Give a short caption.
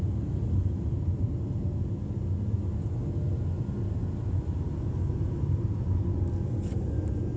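Cabin noise of a 2020 Mazda CX-9 with the 2.5-litre turbocharged engine driving at highway speed: a steady low road and engine rumble.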